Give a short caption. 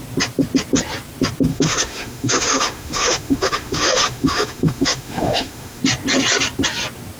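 Felt-tip marker writing on paper: faint short strokes in quick, uneven succession as letters are written one after another.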